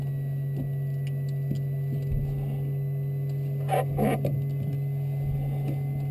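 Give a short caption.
Steady low hum inside a Robinson R22 helicopter cockpit.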